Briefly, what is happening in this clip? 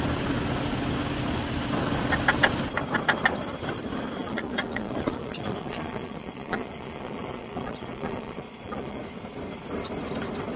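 A motor runs with a steady hum.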